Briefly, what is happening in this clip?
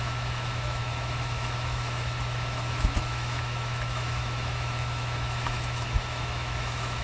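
Steady electrical hum and hiss of a computer recording setup.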